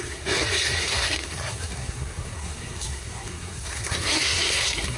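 Splashing on the surface of muddy bayou water, in two short spells of about a second each, one near the start and one about four seconds in, as catfish feed at the surface. A steady low rumble runs underneath.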